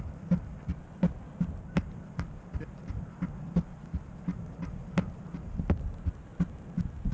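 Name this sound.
sledgehammer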